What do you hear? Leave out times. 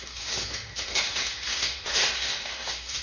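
Light clicking and rustling of small plastic toy-dinosaur pieces being handled and fitted together.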